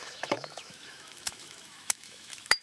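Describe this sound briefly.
Stone pestle pounding a root in a stone mortar.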